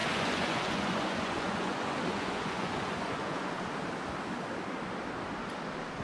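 Waterfall rushing, a steady hiss of falling water that slowly grows fainter.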